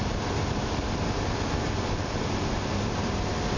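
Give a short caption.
Light aircraft's engine and propeller running steadily in flight, a constant drone heard inside the cockpit.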